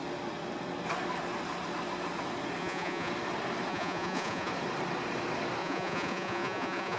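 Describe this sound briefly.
Diesel engines of a Renault Midlum and a Scania P400 fire engine idling steadily.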